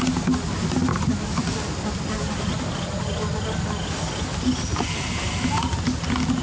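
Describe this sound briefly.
Insects buzzing: a steady high drone.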